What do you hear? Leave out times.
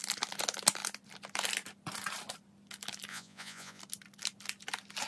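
Clear plastic wrappers on individually packed cookies crinkling in short, irregular bursts as the cookies are handled and lifted out of a cardboard box.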